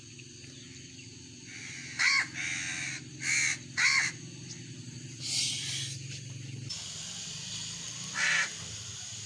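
House crow cawing: three caws in quick succession about two to four seconds in and one more near the end, over a low steady hum.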